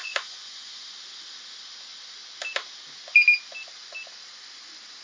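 DJI FPV drone booting up: its cooling fan runs with a steady high hiss while two pairs of sharp clicks sound, then a short run of high beeps, loudest about three seconds in, with a few softer beeps after.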